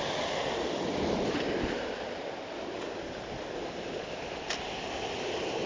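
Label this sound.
surf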